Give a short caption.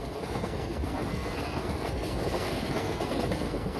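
Running noise of an Indian Railways express train heard from an open coach doorway at speed: a steady rumble and clatter of the wheels on the rails, with rushing air.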